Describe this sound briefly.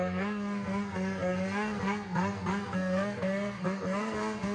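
Ski-Doo 600RS snowmobile's two-stroke twin engine running hard at high revs while the sled is ridden through snow and spun in circles, its pitch holding fairly steady with repeated dips and recoveries.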